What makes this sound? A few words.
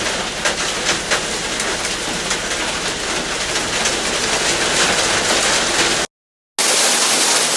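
hail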